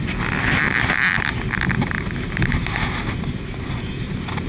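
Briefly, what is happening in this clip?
Steady low road and engine rumble of a car cruising on a freeway, heard from inside the cabin. A few brief louder noises break through.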